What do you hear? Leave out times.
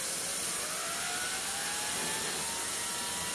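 Homemade tin-can jet engine running: a loud rushing hiss.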